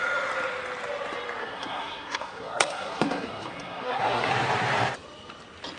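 Indoor badminton hall with voices, two sharp racket-on-shuttlecock cracks about two and a half seconds in, then a burst of shouting lasting about a second that stops suddenly.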